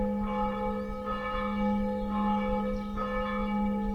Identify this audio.
Soundscapes > Urban
250427-11h55 Gergueil Bells
Subject : The bells ringing in Gergueil. recorded from a few streets away. Date YMD : 2025 04 27 11h55 Location : Gergueil France. Hardware : Zoom H5 stock XY capsule. Weather : Processing : Trimmed and Normalized in Audacity.
Gergueil, Outdoor, Spring, Zoom